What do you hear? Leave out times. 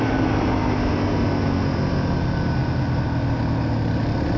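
Yamaha dirt bike engine running steadily under way on pavement.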